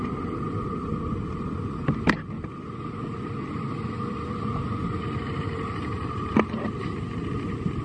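A steady low rumble with a faint, steady higher hum over it, broken by two sharp clicks about four seconds apart.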